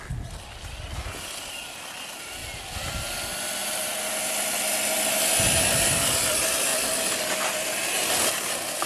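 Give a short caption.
Electric motor and gearbox of a Traxxas TRX-4 RC crawler on a 3S LiPo whining, the pitch rising and falling with the throttle as it drives. Low rumbling gusts of wind on the microphone come and go underneath.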